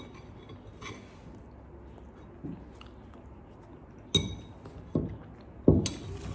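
Dishes and cutlery clinking, several sharp ringing clinks spread out and bunched near the end, as a meal is finished.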